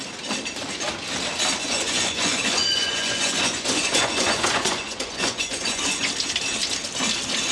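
Dishwasher making a constant clattering racket, crockery knocking and clinking inside it, with a few short metallic rings about halfway through; a noise likened to a tram running through the flat.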